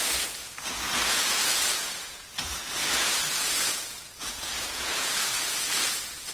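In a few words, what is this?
leaves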